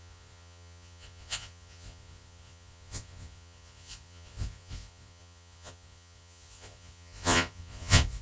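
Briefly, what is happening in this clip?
Scattered sharp clicks, taps and light rattles of laptop parts and small tools being handled during disassembly.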